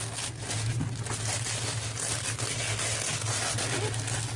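Tissue paper crinkling and rustling in irregular bursts as hands unwrap it from around a box.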